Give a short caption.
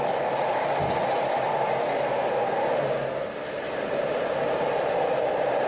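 Countertop blender running steadily at high speed.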